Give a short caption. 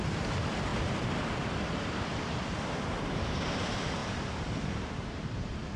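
Ocean surf breaking on a sandy beach.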